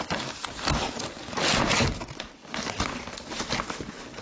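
Cardboard and clear plastic packaging of an action-figure box being handled and opened: rustling and crinkling with a series of sharp clicks and taps, the longest rustle just before two seconds in.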